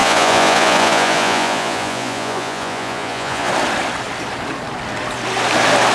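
Small sea waves washing in on the shore, swelling and fading three times, with wind on the microphone. The sound cuts off suddenly near the end.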